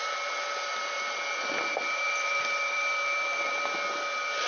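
Electric 12-volt air pump running steadily with a constant whine, inflating an inflatable boat. A short click about two seconds in.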